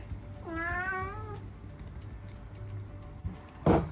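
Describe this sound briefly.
Domestic cats meowing over and over, some calls long and drawn out, others short and rising.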